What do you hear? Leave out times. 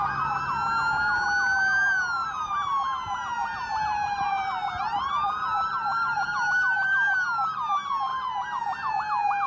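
Several police car sirens sounding at once: slow rising-and-falling wails overlapping a fast yelp.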